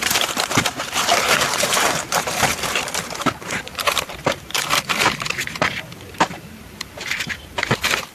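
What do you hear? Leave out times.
A cardboard parcel being unpacked by hand: paper and honeycomb kraft wrapping rustling and crinkling, with scattered sharp clicks and knocks as the box and the plastic bottles inside are handled.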